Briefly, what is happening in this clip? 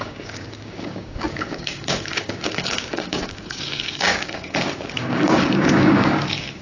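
Packing tape being picked at and peeled off a cardboard mailer box by hand.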